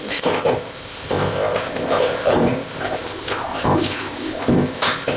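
A woman's low, wordless voice sounds come and go, mixed with a few light clinks of a bowl and kitchen utensils.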